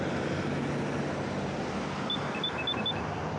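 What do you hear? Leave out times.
Road traffic passing an intersection: car engine and tyre noise on wet pavement swelling and fading as vehicles go by, several times over.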